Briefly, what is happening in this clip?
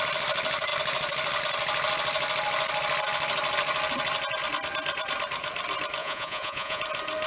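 Small single-cylinder double-acting model engine running fast, a rapid stream of exhaust beats with hiss and the clatter of its gearing.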